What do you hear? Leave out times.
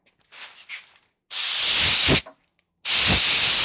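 Compressed-air blow gun blasting air to blow dust off clothing.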